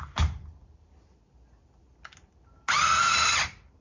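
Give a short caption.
Kitchen handling sounds: scattered light clinks of utensils and dishes.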